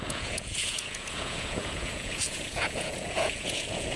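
Wind on the microphone and choppy water slapping against an inflatable boat's hull, with one brief sharp sound about two and a half seconds in.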